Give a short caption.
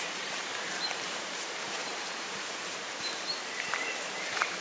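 Small woodland birds chirping, with short high calls scattered throughout, over a steady outdoor hiss. A few sharp clicks of footsteps on a dirt path are heard.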